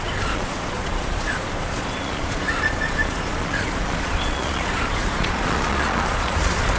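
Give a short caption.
Outdoor ambience: short, faint bird calls at scattered moments over a steady low rumble.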